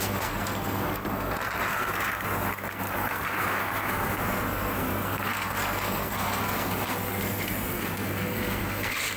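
Factory floor noise: a steady machine hum under a constant din, with rustling and crackling of clear plastic film being handled over slabs.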